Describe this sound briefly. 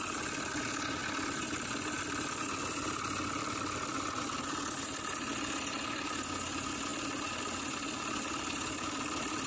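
Homemade V-twin steam engine running steadily at speed: a continuous, even mechanical running noise mixed with a hiss of steam.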